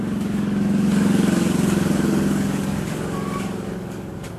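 A motor vehicle's engine passing by, growing louder to a peak about a second in and then fading away.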